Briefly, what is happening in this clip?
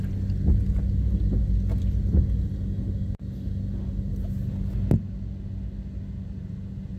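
High-pressure water spray from a PDQ LaserWash G5 touchless car-wash arm drumming on the car, heard from inside, over a steady low hum.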